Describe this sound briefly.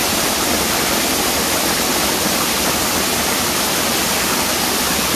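Small rocky stream running steadily over stones and a low cascade, an even rush of water.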